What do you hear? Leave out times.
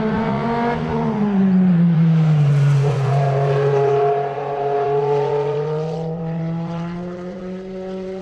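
Track cars' engines accelerating hard on a circuit, the pitch climbing and dropping back in steps as they change gear. The cars' engine notes rise and fade as they come past.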